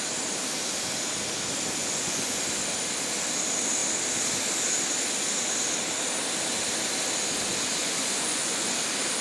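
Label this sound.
jet engine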